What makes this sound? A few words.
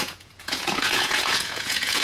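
paper packaging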